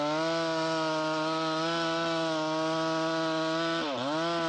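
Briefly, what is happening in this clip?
Small two-stroke petrol chainsaw at full throttle cutting into a tree trunk, its pitch dipping again and again as the chain bogs in the cut.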